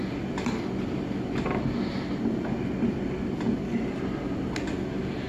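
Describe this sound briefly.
Scattered light taps, knocks and crunches at irregular intervals as stiff, rigidized ceramic fiber blanket is packed by hand into a sheet-steel forge box. A steady low hum runs underneath.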